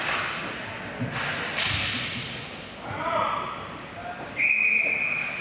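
A few sharp knocks from hockey play echo in the rink hall. About four and a half seconds in, a referee's whistle gives one long, loud blast, the signal that stops play.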